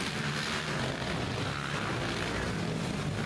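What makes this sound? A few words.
ATV engine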